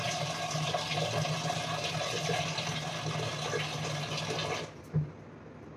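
Water running from a wall-mounted water purifier's tap into a vessel, cutting off about five seconds in, followed by a couple of light knocks.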